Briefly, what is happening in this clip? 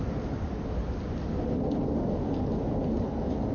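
Thunderstorm.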